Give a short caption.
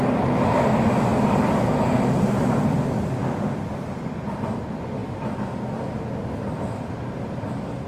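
Running noise heard inside a Toei Oedo Line 12-000 series linear-motor subway car in the tunnel: a steady rumble of the train under way.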